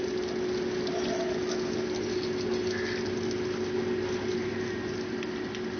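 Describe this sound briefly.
Water from a garden hose.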